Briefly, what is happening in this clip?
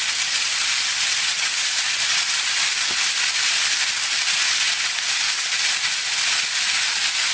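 Italian sausages, onions and green peppers frying in a cast iron skillet over a wood fire: a steady, even sizzling hiss.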